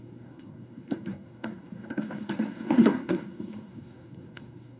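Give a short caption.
Irregular rustling, scraping and small knocks as a pet dwarf rabbit moves about in a bathroom sink and is handled close to the microphone.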